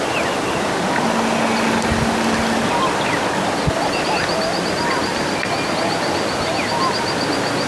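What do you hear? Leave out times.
Wild birds calling faintly over a steady outdoor hiss.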